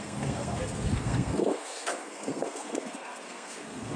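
Distant shouts and calls from players and people around a soccer field. A low, uneven rumble on the microphone drops away a little under two seconds in, and there is one sharp knock about two and a half seconds in.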